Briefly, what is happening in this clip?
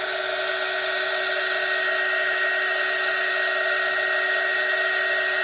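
Small handheld heat shrink gun running, its fan blowing hot air with a steady motor whine, to shrink heat-shrink tubing over a switch's soldered terminals.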